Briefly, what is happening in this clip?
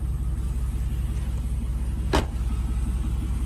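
1996 Chevrolet 1500 Silverado pickup's engine idling steadily with a low, even rumble through its upgraded exhaust.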